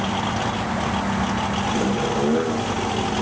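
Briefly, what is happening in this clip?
Ferrari GTS mid-mounted V8 idling steadily.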